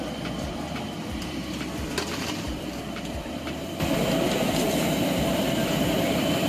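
Hot oil sizzling steadily in a large kadai as a batch of medu vadas deep-fries. It steps up in loudness about four seconds in.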